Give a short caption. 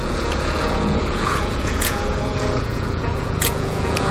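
Yamaha Aerox 155 scooter's single-cylinder engine running steadily while riding at low speed, over a steady low rumble of road and wind.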